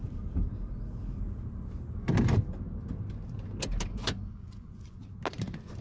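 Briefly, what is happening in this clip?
Car rolling slowly while parking.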